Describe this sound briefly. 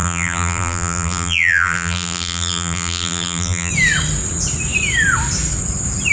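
Dawn birdsong.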